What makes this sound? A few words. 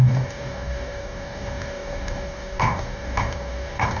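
mouse click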